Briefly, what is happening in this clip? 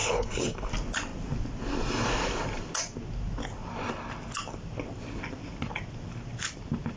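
A man chewing a mouthful of food with his mouth closed.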